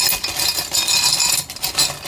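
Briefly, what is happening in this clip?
Small charms (sea glass, marbles, buttons and coins) clinking and rattling against each other and a glass jar as a hand rummages through them.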